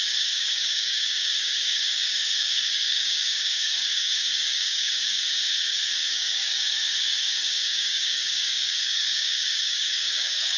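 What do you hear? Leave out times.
Cicadas singing: a loud, steady, unbroken high buzz that holds the same pitch throughout.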